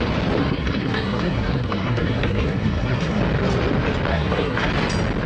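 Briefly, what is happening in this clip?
Freight train cars rolling past, wheels clicking over the rail joints.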